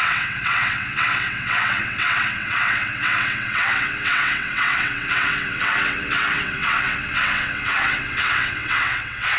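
Sound-fitted model of a Southern Railway Lord Nelson class steam locomotive running slowly. Its small speaker plays recorded exhaust beats of the preserved Lord Nelson, eight beats per wheel revolution, as even chuffs about two a second over a faint low hum.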